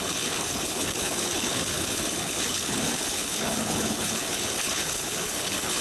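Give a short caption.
Shielded metal arc (stick) welding: the arc of a flux-coated electrode crackles and sizzles steadily as a vertical bead is run up a steel plate.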